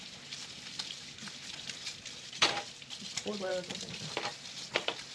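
Kitchen faucet running steadily while plates are washed by hand at the sink, with a few sharp clinks of dishes, the loudest about two and a half seconds in.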